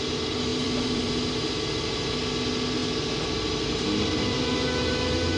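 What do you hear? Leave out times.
Electric train running steadily.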